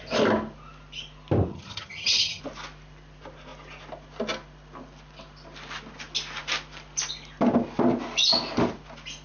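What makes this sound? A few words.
cordless drill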